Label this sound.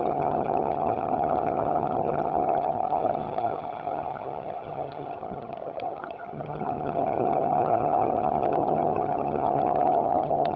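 scuba bubbles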